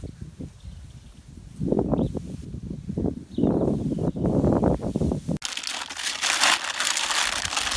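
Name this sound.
bag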